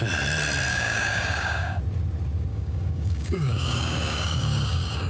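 A grotesque anime demon's strained, drawn-out vocal sounds, heard twice, each about two seconds long, over a low steady rumble.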